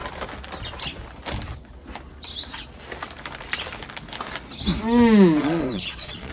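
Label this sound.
person moaning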